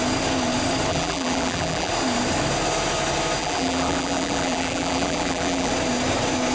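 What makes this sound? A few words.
motor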